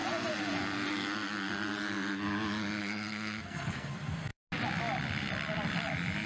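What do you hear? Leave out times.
Several 250cc motocross bikes racing on a dirt track, their engines revving up and down as they accelerate past.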